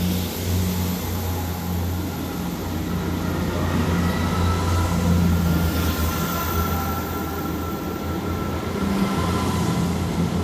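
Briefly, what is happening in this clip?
Eight-coach South Western Railway diesel multiple unit pulling out past the platform.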